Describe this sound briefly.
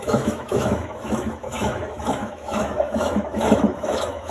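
Curds churned by hand in a clay pot with a rope-spun wooden churning stick.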